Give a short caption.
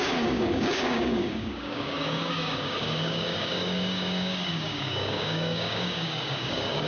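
Ferrari 312PB's 3.0-litre flat-12 racing engine running at a held fast idle during warm-up.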